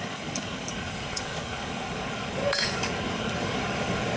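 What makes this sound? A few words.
cookware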